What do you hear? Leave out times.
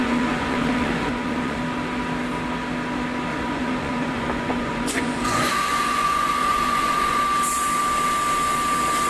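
Kodak Magnus 400 thermal CtP platesetter running through a plate load onto its imaging drum: a steady machine hum.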